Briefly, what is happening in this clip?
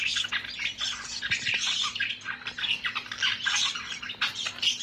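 Several budgerigars chattering and warbling in a cage: a dense, unbroken stream of quick high chirps and squawks.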